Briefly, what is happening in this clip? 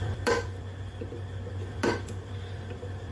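Electric hand drill boring into a wooden beam in several runs, its motor pitch rising and falling as it loads and frees.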